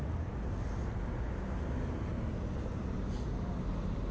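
Steady city street traffic noise, passing cars and buses, heaviest in the low end and with no distinct events.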